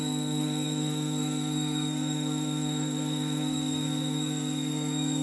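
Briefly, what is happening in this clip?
Extra EA-200 aerobatic plane's engine and propeller droning steadily at climb power just after takeoff, a constant hum with faint high whines above it.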